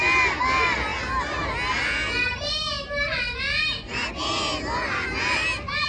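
A group of young children chanting a pledge together in unison, many voices rising and falling in pitch together, loud and continuous.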